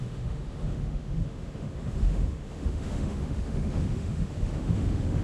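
Wind buffeting the microphone: a steady, low rushing noise with a heavy rumble.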